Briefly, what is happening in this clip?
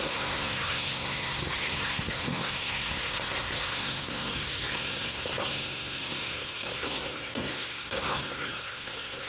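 Mutton (goat meat) pieces sizzling in oil in a non-stick pan over a high flame, their released water frying off. A steel spoon stirs and scrapes through the meat, clicking against the pan now and then.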